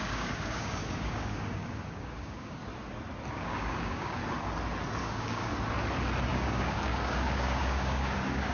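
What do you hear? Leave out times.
Outdoor city street ambience.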